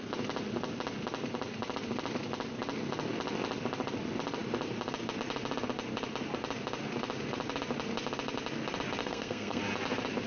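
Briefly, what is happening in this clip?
Drag-racing motorcycle engines revving hard through open exhausts.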